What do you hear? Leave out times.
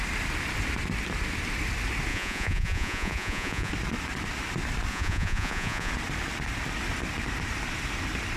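Steady rain falling on wet stone paths and garden shrubs.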